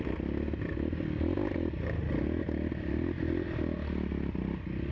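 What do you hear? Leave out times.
Dirt-trail motorcycle engine running under load, its revs rising and falling as it rides.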